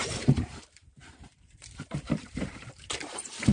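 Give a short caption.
A board lid scraping and knocking as it is fitted over an iced fish box in a wooden boat.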